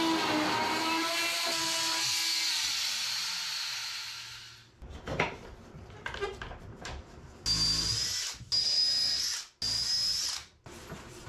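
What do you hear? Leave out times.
Oscillating multi-tool cutting into a wooden bulkhead with a steady buzz.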